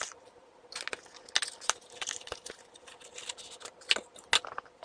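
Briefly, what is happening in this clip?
An HP solid-state drive being unpacked by hand: its cardboard box and plastic tray scrape and crinkle, with irregular sharp clicks and taps.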